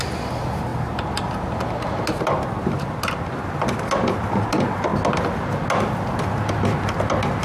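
Scattered metallic clicks and taps of a screwdriver and a combination wrench working the motor-mount screws as they are tightened, a few sharper clicks standing out, over a low steady hum.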